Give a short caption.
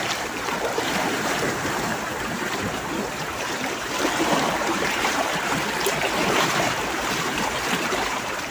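Small sea waves washing and splashing around shoreline rocks.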